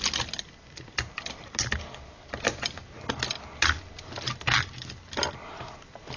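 LEGO plastic parts clicking and knocking as hands press and fit pieces of a small LEGO robot together: irregular light clicks with a few sharper snaps.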